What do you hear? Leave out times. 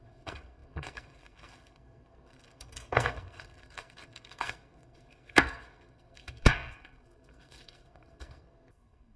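Vegetables being cut by hand: a kitchen knife knocking on a bamboo cutting board in irregular sharp strokes as a cabbage is cut.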